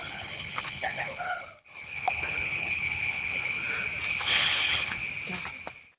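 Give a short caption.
Chickens clucking in short scattered calls over a steady high-pitched drone.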